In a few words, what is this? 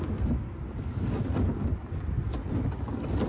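pressure washer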